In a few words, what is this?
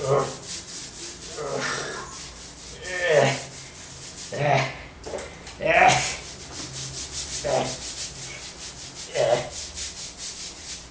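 scrubbing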